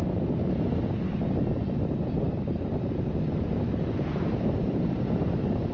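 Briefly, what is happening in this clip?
Heavy, steady wind buffeting the camera microphone on a Honda Gold Wing motorcycle riding at road speed.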